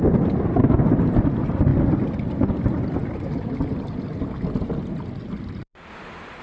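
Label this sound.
thunderstorm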